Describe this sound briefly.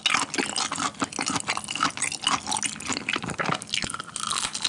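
Close-miked eating sounds.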